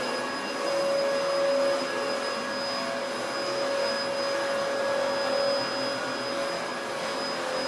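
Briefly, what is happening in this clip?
Vacuum cleaner running steadily: an even rush of air with a constant mid-pitched motor tone and a faint high whistle above it.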